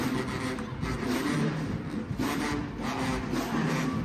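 HBCU marching band playing: sousaphones and low brass hold sustained notes over a steady drum beat.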